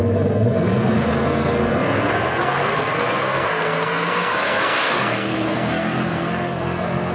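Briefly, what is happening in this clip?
Drag racing car engines at full throttle on a run down the strip. The revs climb.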